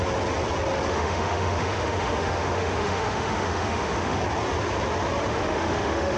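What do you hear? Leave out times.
Steady traffic noise from a nearby freeway: an even, unbroken rush with no distinct passing vehicles.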